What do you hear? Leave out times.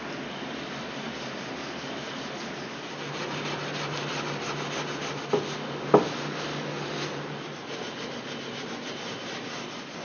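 Hand wiping and scrubbing of a mahogany tabletop with an acetone-soaked rag, a steady rubbing hiss on wood. About a dozen sharp knocks and taps are scattered through it.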